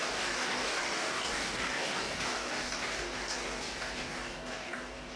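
Audience clapping, a dense patter of many hands that slowly dies away toward the end, over a faint steady mains hum.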